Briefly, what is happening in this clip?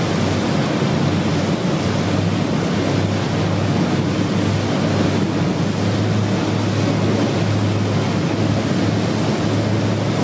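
Speedboats running flat out on open water: a steady rush of water and wind, with a constant low engine drone underneath.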